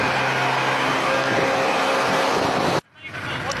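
A boat's outboard motor running at a steady pitch, cut off abruptly about three seconds in.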